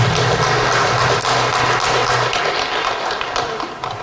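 A thump, then a faint run of light, irregular taps, about four a second, dying away toward the end, with a low hum under the first half.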